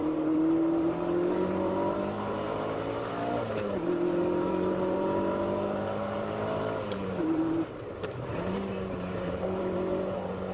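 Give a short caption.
Ferrari V8 race car engine heard from inside the cockpit, holding high revs flat out on a straight.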